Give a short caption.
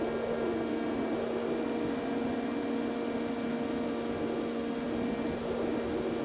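Electric motor and propeller of an FPV RC plane in flight, heard through its onboard microphone as a steady hum with wind rushing past.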